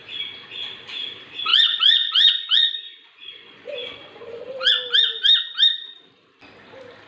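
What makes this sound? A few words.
lory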